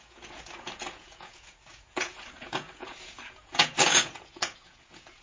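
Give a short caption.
Plastic seat of a child's tricycle being worked onto the metal frame, its bolts going into the frame holes: a series of sharp clicks and knocks.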